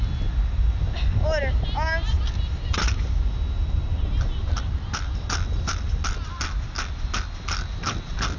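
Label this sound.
clicks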